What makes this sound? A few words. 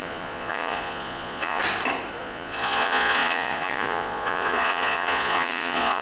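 wood lathe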